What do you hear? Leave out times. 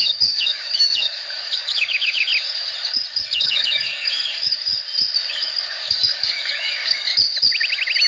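Tropical rainforest chorus: many birds calling.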